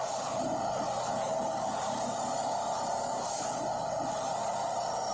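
Plasser & Theurer 09-32 CSM track tamping machine at work: a loud, steady drone from its engine and hydraulics, with a short hiss that comes back about every three seconds.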